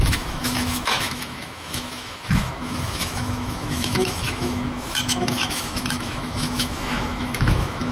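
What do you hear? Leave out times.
Hard plastic toy gun and rocket-launcher parts being handled and fitted together: scattered clicks, taps and light rattles of plastic, with two louder dull knocks as pieces are set down or bumped.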